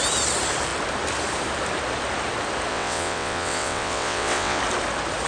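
Small rocky stream running steadily over riffles, a constant rushing of water, with a few brief high swishes along the way.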